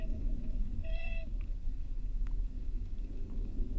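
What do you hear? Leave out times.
Steady, muffled low rumble of water movement, heard through a GoPro's microphone inside its waterproof housing on the sea floor in shallow water.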